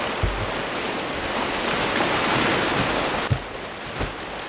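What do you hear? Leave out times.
Whitewater rapids rushing and splashing around a kayak, with water breaking over the bow and scattered brief low thumps.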